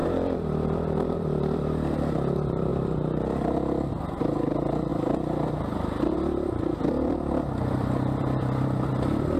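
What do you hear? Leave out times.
KTM 500 EXC's single-cylinder four-stroke enduro engine, heard up close from the rider, revving up and down with the throttle as it rides a rough dirt trail. The bike clatters over the bumps.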